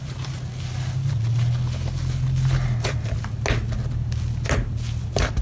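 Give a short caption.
Homemade cloud slime being kneaded and squished by hand: soft, quiet squishing.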